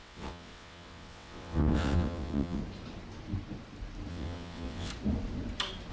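Steady rain with a loud rolling thunderclap about one and a half seconds in that rumbles on and fades, followed by two sharp cracks a little under a second apart.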